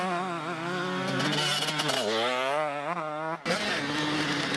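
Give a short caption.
Dirt bike engines revving hard as riders accelerate along the track, the pitch climbing and wavering with the throttle.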